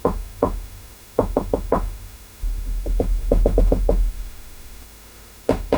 Sound effects > Other
knocking table used in a card game video